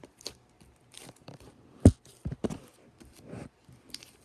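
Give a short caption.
Blue slime squeezed and stretched by hand, giving scattered sticky clicks and crackles.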